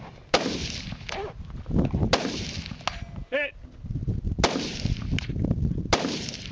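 Four gunshots, about one and a half to two seconds apart, each with a brief echo trailing off.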